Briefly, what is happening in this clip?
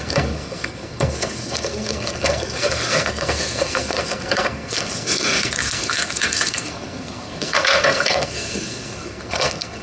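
Irregular small clicks, taps and scrapes of hands and a screwdriver working on the plastic case of a Philips D6350 cassette recorder during reassembly, with a few louder knocks scattered through.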